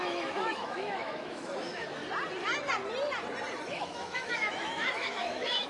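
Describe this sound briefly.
A crowd of children shouting and chattering over one another.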